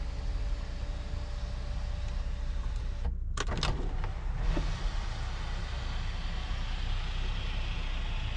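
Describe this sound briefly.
Power panoramic sunroof of a 2019 Mercedes GLS450 in operation.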